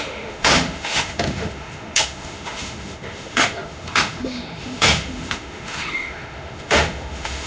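A machete-type blade chopping into a coconut's fibrous husk on a wooden block as the husk is hacked off: sharp strikes every second or two, a few hard and several lighter.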